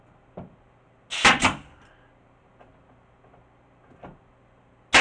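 Nail gun firing into pine tongue-and-groove ceiling boards, fixing a board in place overhead: two loud, sharp bangs about four seconds apart, the first a quick double. Each bang comes shortly after a lighter knock.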